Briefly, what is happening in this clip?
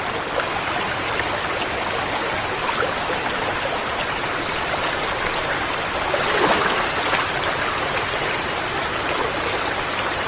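Shallow mountain creek running over rocks, a steady rushing of water.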